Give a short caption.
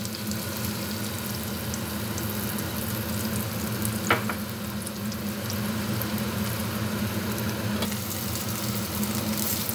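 Beaten eggs frying over pan-fried potato sticks and green peppers in a shallow metal pan: a steady sizzle of hot oil throughout.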